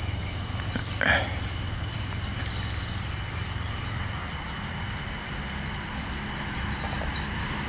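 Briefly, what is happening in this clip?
Steady high-pitched chorus of crickets and other night insects, with a low hum underneath.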